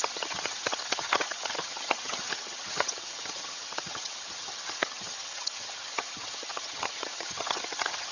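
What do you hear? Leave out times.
Steady rain falling through the forest, with many sharp drop taps close by over the even hiss.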